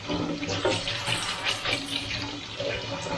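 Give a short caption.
Kitchen tap running a faint, steady stream of cold water over cooked spaghetti in a sieve, rinsing the noodles.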